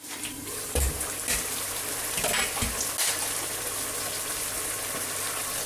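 Pot of egusi soup simmering with a steady bubbling hiss, broken between about a half and three and a half seconds in by four sharp knocks of the lid and a wooden spoon against the pot, the first the loudest.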